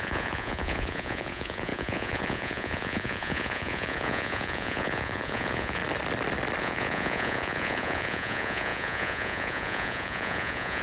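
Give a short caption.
A steady, dense patter and hiss of water, like rain falling on a surface, swelling louder several times.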